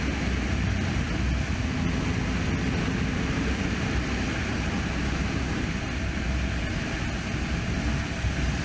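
Heavy wind noise on the microphone over the steady drone of a Yamaha R1's inline-four engine running at high road speed.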